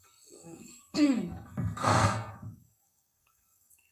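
A person clearing their throat and coughing: two short bursts, about one and two seconds in.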